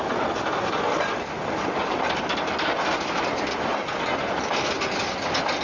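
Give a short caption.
Freight train of steel mineral wagons rolling slowly past close by: steady rumble and rattle of the wagons, with a continuous run of sharp wheel clicks over the rail joints (clickety-clack).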